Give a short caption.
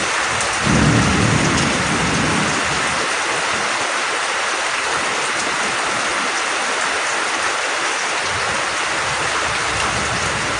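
Steady rain falling on grass and leaves, an even hiss.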